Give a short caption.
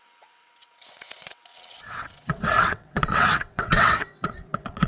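AmeriBrade belt grinder running.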